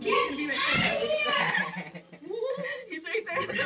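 Several people's voices talking, with the words unclear, over a low steady hum.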